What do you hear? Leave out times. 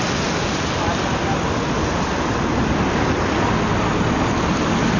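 Steady hiss of a wet street: traffic on wet road and rain.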